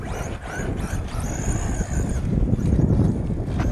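RC short-course truck driving on gravel, its motor whining and shifting in pitch as it speeds up and slows, over heavy wind noise on the microphone.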